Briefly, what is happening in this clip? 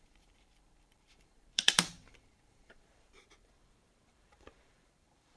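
Digipak CD case being handled on a table: small taps and clicks of plastic and card.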